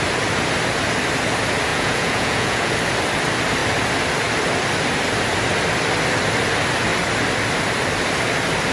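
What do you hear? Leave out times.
Heavy tropical downpour: a steady, even hiss of rain falling on the sheet-metal roof overhead and the flooded concrete yard.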